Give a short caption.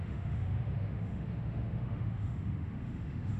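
A steady low rumble.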